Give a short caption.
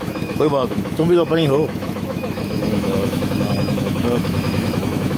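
A vehicle engine idling steadily.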